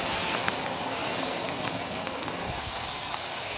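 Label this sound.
wind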